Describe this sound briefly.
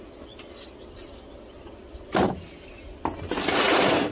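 Metal hand tools, an adjustable wrench and wire strippers, handled on a plywood workbench.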